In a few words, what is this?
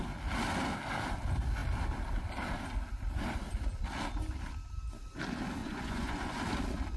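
tarp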